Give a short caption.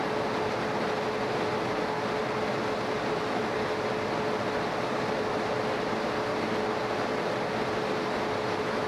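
Laser cutter running while it engraves stone tile: a steady air-blower hiss, fan or air-assist, with one steady mid-pitched tone on top.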